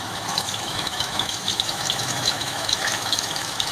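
Pieces of marinated boneless chicken frying in hot oil in a pan: a steady sizzle full of small crackles.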